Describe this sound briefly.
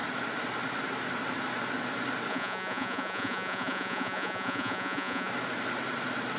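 Dodge Magnum R/T's 5.7-litre HEMI V8 through a Flowmaster American Thunder exhaust, heard from inside the cabin as a steady low hum while cruising at about 1500 rpm.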